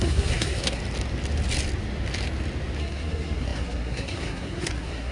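Wind buffeting the microphone as a steady low rumble, with scattered light clicks and crackles.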